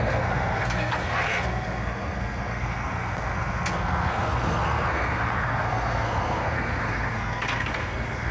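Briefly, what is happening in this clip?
Car engine running at low revs as the car is driven slowly up metal ramps onto a flatbed tow truck, with several sharp knocks as it rolls onto and along the ramps and bed.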